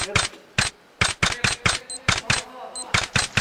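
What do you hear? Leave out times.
Rapid gunfire.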